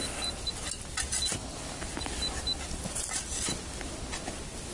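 Digging by hand in soil to free a buried metal object: irregular scrapes and sharp knocks of the tool and soil, the loudest about one and a half seconds in and again near four seconds. A faint high steady tone comes and goes.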